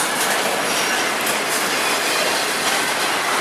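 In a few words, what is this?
freight train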